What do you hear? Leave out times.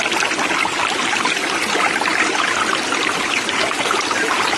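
A small creek babbling over rocks.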